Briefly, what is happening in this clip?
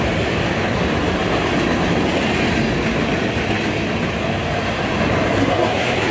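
Train rolling past with a steady, continuous wheel-on-rail noise that swells slightly a few times.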